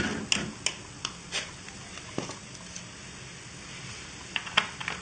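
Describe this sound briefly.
Scattered light clicks and taps of hand handling.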